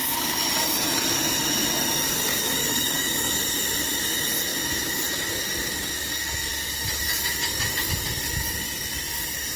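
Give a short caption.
Miniature ride-on steam locomotive on a garden railway hissing steadily.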